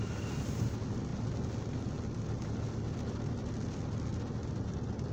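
Heavy rain falling on a car's windscreen and roof, heard from inside the car, as a steady even hiss over a steady low hum.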